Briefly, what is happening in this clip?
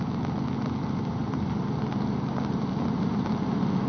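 Diesel locomotive engine running at idle.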